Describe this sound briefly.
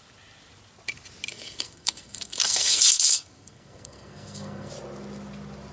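Crackling and rustling as a tape measure is handled against dry pine straw.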